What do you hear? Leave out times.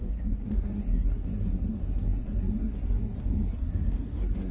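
A moving vehicle's engine running steadily, its pitch slowly rising, over a heavy low rumble of wind and tyres on a rough unpaved road surface, with scattered small ticks and rattles.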